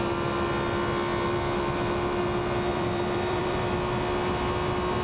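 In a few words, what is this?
race car engine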